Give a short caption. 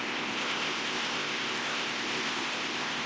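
Moderate Baltic Sea waves breaking on a sandy beach.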